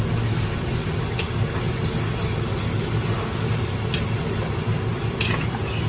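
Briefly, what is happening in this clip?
Bhatura deep-frying in hot oil in an iron kadhai, the oil sizzling and bubbling steadily as a slotted ladle presses the dough to puff it. A few faint clicks over a steady low hum.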